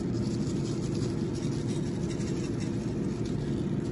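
Dry long-grain white rice sprinkled by hand from a small glass bowl into a glass baking dish, a faint patter of falling grains. Under it runs a steady low hum that holds one level throughout.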